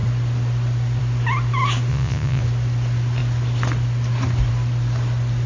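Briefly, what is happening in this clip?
Cats play fighting.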